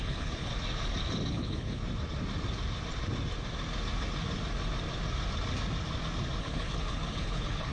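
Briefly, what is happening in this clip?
Diesel engine of an old Mack truck pulling a lowboy trailer loaded with an excavator.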